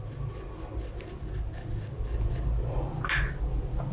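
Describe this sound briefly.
A few handling knocks over a low rumble.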